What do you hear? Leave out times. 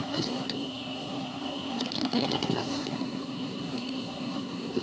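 Steady electrical hum, with a few faint clicks and handling rustles.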